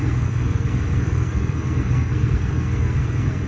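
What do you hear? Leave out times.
Steady low mechanical hum with a faint high whine, unchanging throughout, typical of air conditioning or other room machinery running.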